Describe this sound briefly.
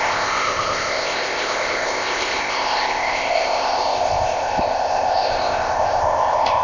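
Electric motors and geared drivetrains of RC scale crawler trucks whining and rattling steadily as they drive slowly.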